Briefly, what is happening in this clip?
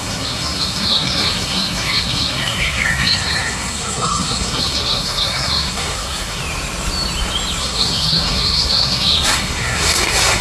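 Small songbirds singing in woodland, with short high phrases of rapid notes repeated again and again, over a low rumble of wind on the microphone.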